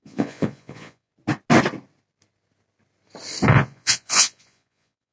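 Short knocks and rustles of hands handling things on a worktop and parchment paper while flour is spread out for rolling pastry dough. The loudest is a dull thump about three seconds in, followed closely by two sharp knocks.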